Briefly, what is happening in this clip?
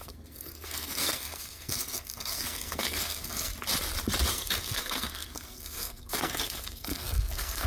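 Dry fallen leaves crunching and rustling underfoot, with dry sticks clattering as they are gathered by hand for firewood.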